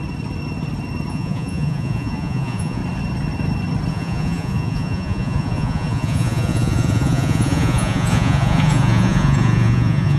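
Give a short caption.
A motor vehicle engine running nearby.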